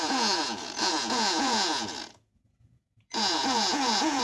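Remote-control toy boat's motor running out of the water, a loud buzzing whine that wavers downward in pitch several times a second. It cuts out a little over two seconds in and starts up again about a second later.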